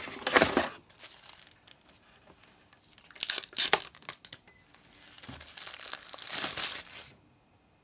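Cardboard box and paper packaging rustling and crinkling in three bouts as a wireless security camera is unpacked and handled.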